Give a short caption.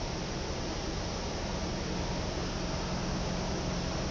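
Tissue paper production machinery running: a loud, steady rush of noise with a faint low hum underneath and no breaks.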